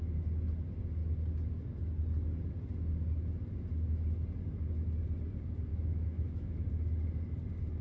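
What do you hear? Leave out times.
Steady low rumble inside a class 170 Turbostar diesel multiple unit under way: the underfloor diesel engine and wheels on the track, heard from the passenger saloon.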